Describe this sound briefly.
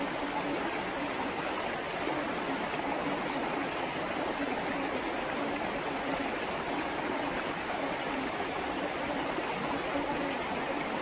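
A river flowing, a steady rush of running water with no change throughout.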